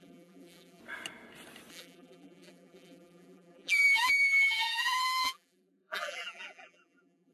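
A handheld canned air horn fires one very loud, piercing blast of about a second and a half, starting about three and a half seconds in and cutting off abruptly. It is followed by a brief wavering cry.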